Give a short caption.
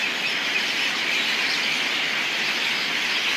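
A huge flock of birds chirping all at once, a dense, continuous chatter of countless overlapping calls that holds steady throughout.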